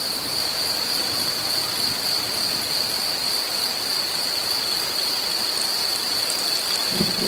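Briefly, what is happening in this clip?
Crickets trill steadily, one high, even note.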